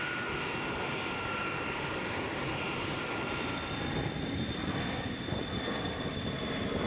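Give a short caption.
Jet engine noise from a KC-135 Stratotanker's CFM F108 turbofans.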